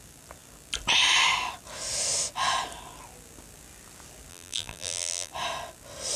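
A woman's breathy sighs and exhalations after a drink, in two runs of about three breaths each, the first and loudest about half a second in. Each run starts with a sharp mouth click.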